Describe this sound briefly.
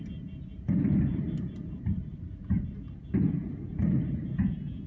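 Aerial fireworks shells bursting at a distance.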